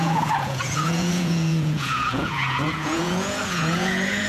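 Classic rally car engine at high revs, its pitch rising and falling repeatedly as the throttle is worked, with tyres skidding on tarmac.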